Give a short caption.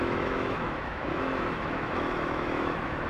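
Dirt bike engine running at a steady, even speed while riding a gravel road, mixed with a steady rush of wind and tyre noise.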